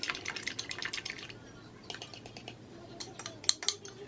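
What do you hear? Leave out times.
Fork beating eggs in a ceramic bowl: rapid clicking and scraping against the bowl.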